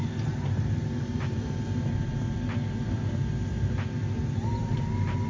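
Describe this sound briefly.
FK Group UNIVERSAL 8 automatic fabric cutting machine running.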